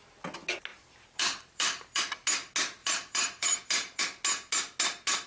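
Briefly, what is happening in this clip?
Hand hammer striking the top arm of a mild-steel pivoted fullering jig, fullering a hot steel pipe between its dies.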